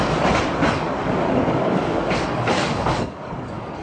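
Cars of the Cumbres & Toltec narrow-gauge train rolling through a rock tunnel: a steady rumble that echoes off the walls, with two pairs of clicks as the wheels cross rail joints. The sound drops and the echo fades a little after three seconds, as the train leaves the tunnel.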